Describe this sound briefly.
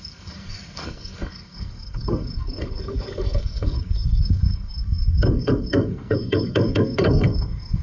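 An insect chirps steadily in a fast, even, high-pitched pulse.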